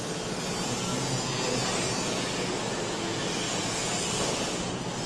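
Steady, even hiss of background room and microphone noise.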